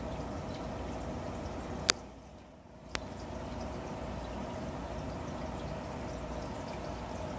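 Steady trickle and hum of running aquarium water, likely the tank's filter. A click a little over one and a half seconds in is followed by a dip of about a second, then another click, and the running water returns.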